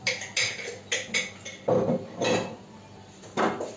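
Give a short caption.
Metal fork clinking and scraping against a glass bowl of melted chocolate as donuts are dipped and lifted out: irregular sharp clicks.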